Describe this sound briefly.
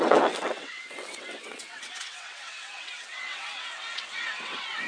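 Distant overlapping voices of players and spectators calling out across a youth soccer field.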